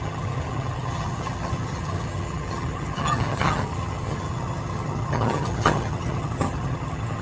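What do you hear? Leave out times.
Sonalika 35 DI RX tractor's diesel engine running steadily as it powers the hydraulic tipper raising the trailer bed to dump mud.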